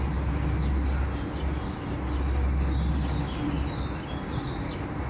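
Low, distant rumble of an Antonov An-26's turboprop engines and propellers, swelling and fading, with small birds chirping over it.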